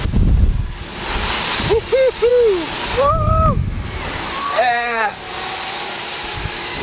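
Wind buffeting and rushing over the microphone as a Slingshot ride capsule swings through the air after launch. The riders let out short wordless vocal cries about two seconds in, again near three and a half seconds, and once more around five seconds.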